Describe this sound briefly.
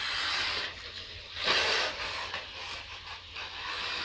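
Radio-controlled off-road car running on a dirt track, its motor and tyres rising and falling in a hissing whir as it accelerates and passes.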